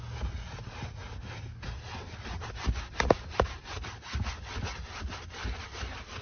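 Small detailing brush scrubbing spray cleaner into a car seat's upholstery: repeated back-and-forth rubbing strokes, with a few louder scratches around the middle.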